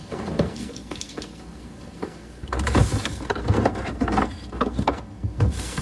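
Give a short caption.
Home cooking sounds.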